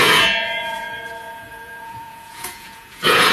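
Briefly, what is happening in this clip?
Steel parts clanking and knocking against a square steel-tube frame, the tubing ringing on after the hits.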